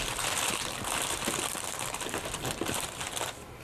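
Crinkly rustling with many small crackles as something is handled at close range, dying away a little before the end.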